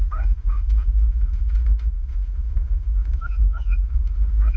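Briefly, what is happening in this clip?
Loud low rumble of wind and road noise inside a 2010 Jeep Wrangler JK Sport driving with its windows open.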